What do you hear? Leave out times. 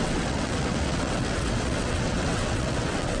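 Mountain river rushing steadily: an even, unbroken noise of fast-flowing water.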